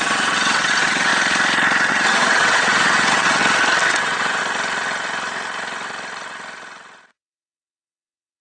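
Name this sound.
engine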